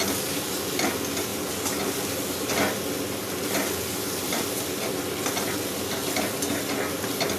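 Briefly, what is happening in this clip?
Pumpkin chunks and sprouted chickpeas frying in oil in a metal wok.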